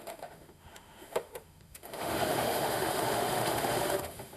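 Electric home sewing machine stitching a seam through T-shirt quilt blocks in one steady run of about two seconds in the middle, after a few light clicks of handling; the motor stops shortly before the end, followed by a single click.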